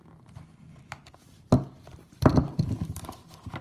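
A small cardboard trading-card box being cut open and handled: a utility knife slitting its paper seal, a sharp click a little before the middle, then about a second of clustered clicks and cardboard scraping as the box is pulled apart.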